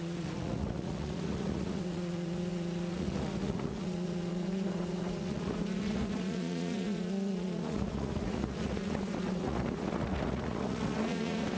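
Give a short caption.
Quadcopter's electric motors and propellers running in flight, heard from the camera mounted on the craft. The pitch keeps rising and falling with the throttle, over a haze of wind and prop-wash noise.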